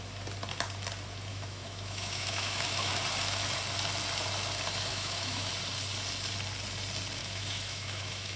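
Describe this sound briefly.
Sausage slices, ham and onions frying in a nonstick pan, with a wooden spatula clicking and scraping against the pan as it stirs.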